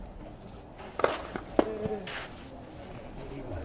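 Tennis ball struck by rackets: two sharp hits about half a second apart, as a point gets under way.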